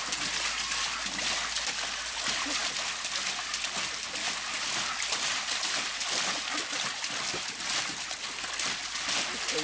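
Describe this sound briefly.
A dog pawing and stamping in the water of a plastic kiddie pool, splashing and sloshing continuously.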